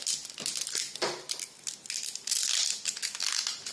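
Foil wrapper of a Pokémon booster pack crinkling and tearing as it is opened by hand, in a string of short rustles with the longest a little past the middle.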